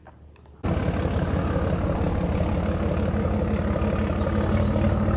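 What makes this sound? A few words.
engine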